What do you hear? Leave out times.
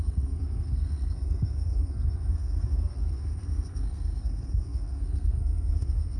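Wind buffeting the microphone in a gusty low rumble. Over it, insects chirp in short, repeated trills, and a thin, steady high whine runs throughout.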